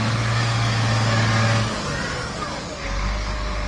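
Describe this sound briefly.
Volvo G740 motor grader's diesel engine running and revving up and down several times as the machine moves.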